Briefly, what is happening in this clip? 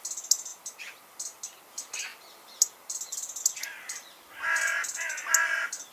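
Wild birds calling: quick, high chirps repeating throughout.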